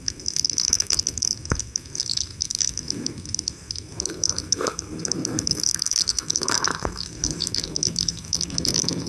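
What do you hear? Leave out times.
Fine crackling from small locks of hair being rolled and pulled at the scalp in the hair-cracking technique ('sacar los soles'). It comes in several short bursts of tiny clicks.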